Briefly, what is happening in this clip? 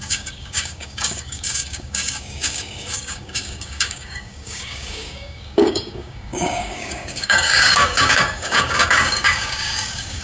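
Metal clinks and scraping of hand tools on the bolts of an ATV's factory exhaust tip as it is unbolted and worked off the muffler.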